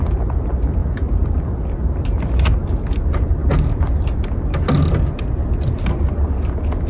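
Scattered small clicks and scrapes of rabbits shifting about on a wire-mesh hutch floor, with one louder click about five seconds in.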